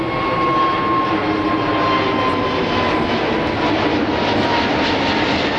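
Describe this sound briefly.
Vistara Airbus A320-251N (A320neo) with CFM LEAP-1A turbofans climbing out overhead after takeoff.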